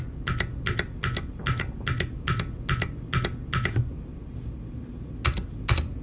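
Keychron Q1 mechanical keyboard with clicky blue switches and its stock ABS keycaps being typed on: separate clacky keystrokes about two to three a second, a pause of about a second and a half past the middle, then slightly quicker typing. With the ABS caps the higher range stands out and the blue switches' clack comes through light.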